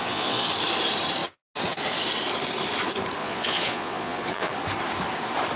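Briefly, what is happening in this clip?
Hot knife cutting foam board, with scattered light clicks and knocks as the board is handled on the cutting mat.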